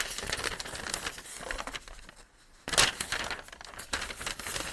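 Sheet of newspaper rustling and crinkling as it is handled and unfolded, with a brief lull a little past two seconds in before the rustling picks up again.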